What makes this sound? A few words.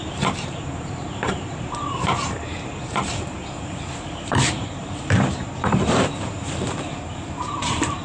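knocks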